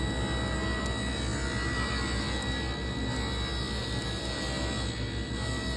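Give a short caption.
Table saw running with a steady high tone while ripping a thin strip of trim from a board.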